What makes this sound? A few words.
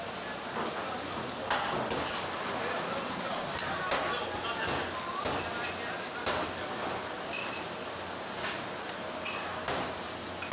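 kitchen knocks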